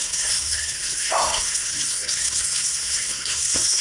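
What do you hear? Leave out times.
Water running and trickling into a cardboard box over live mudfish, a steady hiss.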